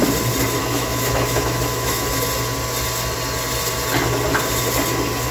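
Benchtop drill press running steadily while a 3/16-inch hole is drilled through a small metal pivot bracket, its motor giving a constant hum. A sharp click right at the start and a light tick about four seconds in.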